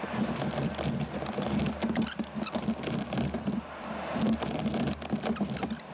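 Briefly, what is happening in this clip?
Dense rattling and clunking of a third-row SUV seat being forced and wiggled loose from its floor latches.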